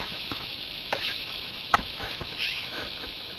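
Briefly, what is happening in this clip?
A bobcat and a snake scuffling in dry leaf litter.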